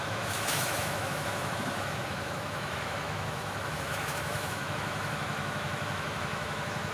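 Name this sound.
ambience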